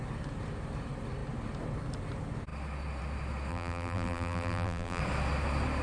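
Engine running steadily with a low hum. It turns abruptly louder and deeper about two and a half seconds in, and louder again a couple of seconds later.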